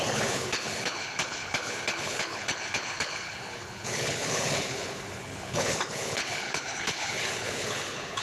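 Hammer blows on a metal part under the car, a run of sharp strikes about three a second, then a stretch of rushing noise around the middle, then a few more strikes. The part is being tapped into place because pressing alone won't seat it precisely.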